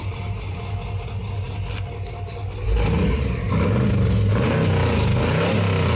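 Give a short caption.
The pickup's 355 cubic inch V8, breathing through short-tube headers and a 3-inch stainless exhaust, running steadily.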